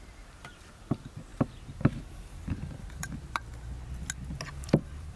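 Kitchen knife chopping prunes on a bamboo cutting board: irregular sharp knocks as the blade hits the board, about eight in all. Partway through, prunes are tipped from a ceramic bowl onto the board.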